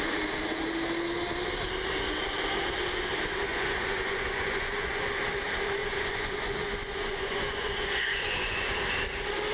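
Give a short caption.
Electric go-kart motor whining, the whine climbing slowly in pitch as the kart gathers speed and dropping back each time it slows, over a steady low rumble.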